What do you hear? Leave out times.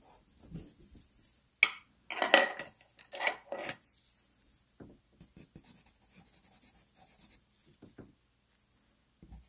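Pastel pencil scratching across textured paper in short, irregular strokes. There are a few louder knocks and clicks from handling.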